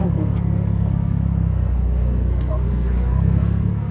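A motor vehicle engine running nearby, a steady low hum that shifts slightly in pitch partway through, with faint voices in the background.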